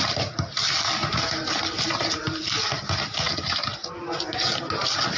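Spatula stirring and scraping a thick, creamed butter, sugar and semolina mixture around a plastic mixing bowl: a continuous run of quick, irregular scrapes and taps.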